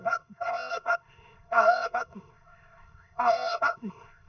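Hand-blown Canada goose calls: a few quick clucks, then three loud bursts of honks and clucks about a second and a half apart, calling a single goose in to land.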